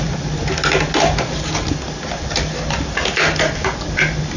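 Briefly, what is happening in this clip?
Plastic blister pack of a toy car being picked open by hand: faint, irregular clicks and crackles of the plastic.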